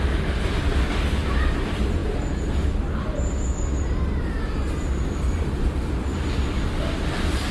cologne, sued, kyllstrasse, züge und kindergarten - koeln, sued, kyllstrasse, züge und kindergarten 02
zugverkehr auf bahngleisen für güterverkehr und ICE betrieb nahe kindergarten, morgens
soundmap nrw: